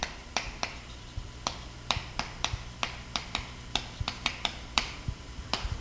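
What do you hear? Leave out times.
Chalk writing on a chalkboard: faint, quick, irregular taps and clicks as the chalk strikes the board with each stroke.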